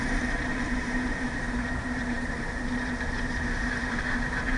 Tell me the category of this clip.
Soundscapes > Nature